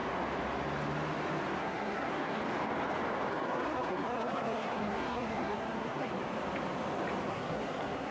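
Road traffic on a city street: a steady noise of passing cars, a little louder about two and a half seconds in.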